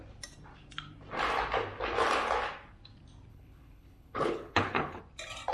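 Metal spoon scraping and clinking against a ceramic bowl while the last of the soto is eaten, with a run of sharp clinks in the second half.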